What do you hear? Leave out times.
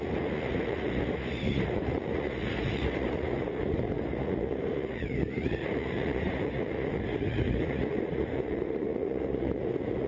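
BMW K1600GT motorcycle cruising steadily on a road, heard from a camera on the bike: a constant rush of wind and road noise with the six-cylinder engine running at an even speed.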